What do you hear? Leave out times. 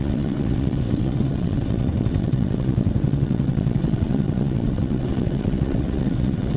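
CH-47 Chinook tandem-rotor helicopter running, with a fast rotor chop and a steady high turbine whine.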